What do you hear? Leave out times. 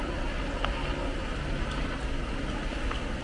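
City street traffic: a steady low rumble of passing vehicles, with a few faint clicks.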